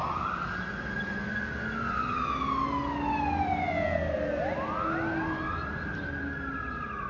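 Fire truck siren wailing: the pitch climbs quickly, then sinks slowly over several seconds, and does this twice, over a low rumble underneath.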